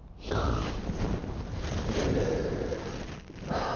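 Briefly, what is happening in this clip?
A man's long breathy exhale of disappointment.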